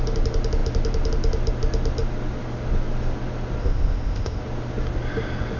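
Computer mouse clicking: a quick, even run of clicks for about two seconds, then a few single clicks, as the tuning step buttons of a web SDR are pressed repeatedly. A low steady hum lies underneath.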